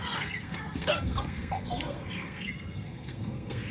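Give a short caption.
Birds calling, many short chirps scattered throughout, over a faint steady high-pitched whine.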